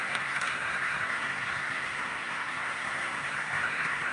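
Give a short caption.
Model train running along the layout track: a steady whirring hiss.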